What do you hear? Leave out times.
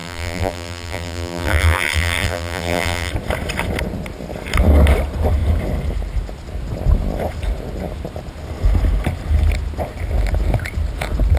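Water moving against an underwater camera housing mounted on a speargun, a low rumble that comes and goes, with scattered sharp clicks and knocks of the gear.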